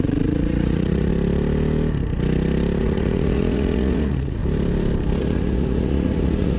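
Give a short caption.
2005 Suzuki RM-Z 450's single-cylinder four-stroke engine running under way. Its pitch climbs through the revs and drops back several times as the bike accelerates and shifts.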